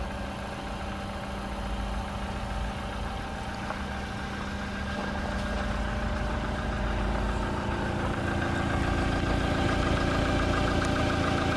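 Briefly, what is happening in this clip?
Toyota Hilux's 2.8-litre four-cylinder turbodiesel idling steadily, heard close up from beneath the truck.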